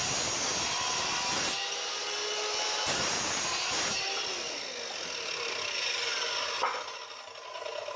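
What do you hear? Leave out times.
A 10-inch compound slide miter saw starts and crosscuts a wooden board.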